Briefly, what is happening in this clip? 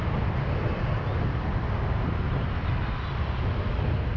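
Steady motorbike and car traffic heard from within moving city traffic, with a loud low wind rumble on the microphone.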